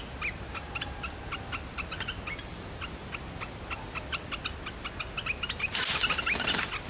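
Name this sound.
bulbul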